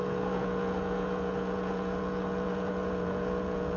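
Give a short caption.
Nescafé Dolce Gusto Genio S capsule machine's pump humming steadily as it dispenses frothy milk into a glass mug.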